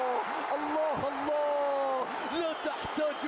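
Arabic football commentator's long, drawn-out excited shout, held for about two seconds, then quick excited speech, over stadium crowd noise.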